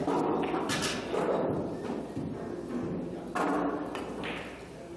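Pool balls clacking: a few sharp knocks of cue and balls striking, echoing in the hall, the loudest at the start and another about three and a half seconds in.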